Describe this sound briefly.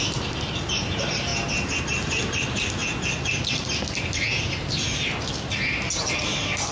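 A flock of swiftlets twittering: a continuous stream of many high, rapid chirps.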